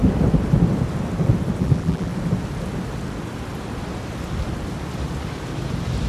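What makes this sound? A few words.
thunderstorm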